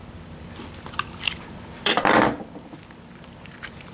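Carving and digging into a homemade Knox gelatin ballistics block to get the bullet out: scattered small clicks and squishy crunches, with one louder rasp about two seconds in.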